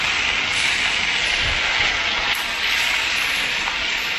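Steady sizzling of teriyaki-marinated chicken on a hot Blackstone flat-top griddle coated in peanut oil.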